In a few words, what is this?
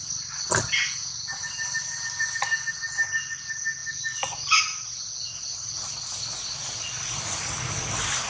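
insects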